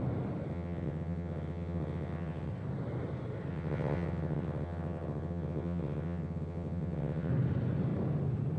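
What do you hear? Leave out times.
Lava fountains erupting from a lava lake: a steady, deep rushing noise.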